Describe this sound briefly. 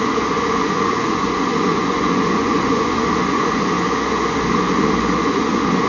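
Steady background hum and hiss of room noise, even throughout, of the kind a running fan or air conditioner makes.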